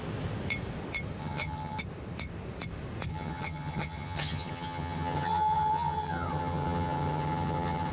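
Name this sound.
glass bottle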